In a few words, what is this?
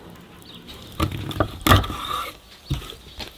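rooster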